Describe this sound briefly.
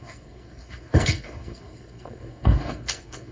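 Trading cards and a wax-pack wrapper being handled close to the microphone: scattered light knocks and taps.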